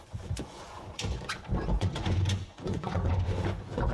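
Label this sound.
handling noise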